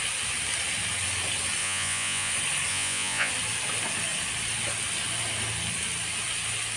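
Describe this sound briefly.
Small prawns frying in hot oil in a steel kadai: a steady crackling sizzle.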